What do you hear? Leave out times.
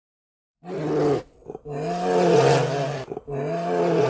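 Brown bears roaring as they wrestle.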